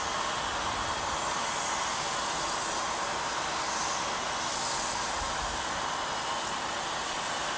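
Steam locomotive working hard as it pulls a train away from a station, with a steady hiss of steam and no clear separate exhaust beats.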